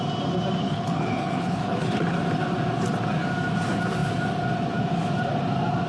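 Toronto subway train of Bombardier T1 cars running on the rails as it pulls out of a station. There is a low rumble from the wheels and a steady whine throughout, with a single sharp click from the track about two seconds in.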